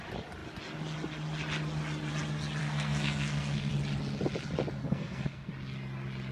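Propeller aircraft flying a low pass, its engine drone steady in pitch, swelling to loudest about three and a half seconds in and then easing off.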